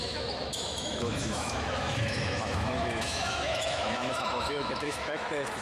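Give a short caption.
A basketball game on an indoor court: the ball bouncing on the floor, with voices over it, echoing in a large gym hall.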